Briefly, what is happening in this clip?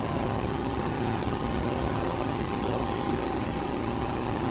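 A steady hiss with a faint hum under it, from mince simmering in its own liquid on a hot iron tawa over a lit stove.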